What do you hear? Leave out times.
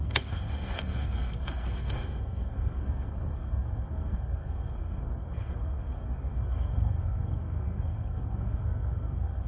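Steady high-pitched chirring of insects, crickets or katydids, over a low rumble.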